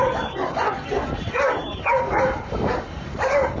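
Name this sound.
dog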